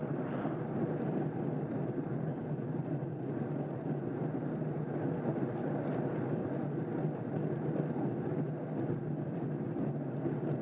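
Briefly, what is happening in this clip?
Steady wind and road noise picked up by a rider-mounted camera riding in a pack of road cyclists.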